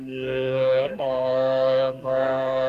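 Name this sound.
chanting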